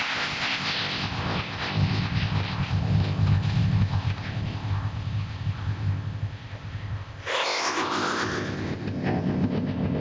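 Hawker Hunter jets' Rolls-Royce Avon turbojets running at high power, a steady jet roar. About seven seconds in it cuts abruptly to a louder jet roar with a whine falling in pitch as the formation flies past.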